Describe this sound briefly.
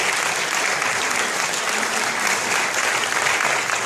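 Audience applauding.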